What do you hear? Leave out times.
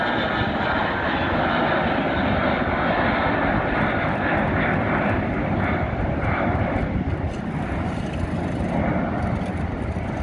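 A Cessna 680 Citation Sovereign business jet's twin Pratt & Whitney Canada PW306C turbofans at takeoff power.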